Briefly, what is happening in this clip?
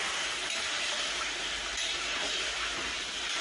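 Raw chicken pieces sizzling as they go into hot oil in a large metal karahi, the frying hiss starting suddenly and easing slowly.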